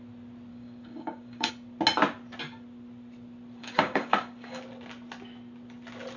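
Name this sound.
fork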